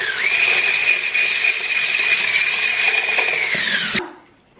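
Small electric kitchen mixing appliance running, a motor with a steady high whine. It dips in pitch briefly just after the start, then falls and cuts off about four seconds in.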